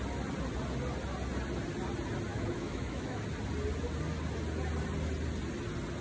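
Heavy rain pouring down steadily: a dense, even hiss of rain and running water on the wet street and awning.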